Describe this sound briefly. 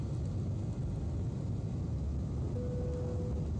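Airbus A320 jet airliner taking off, heard inside the cabin over the wing: a loud, steady engine and air noise.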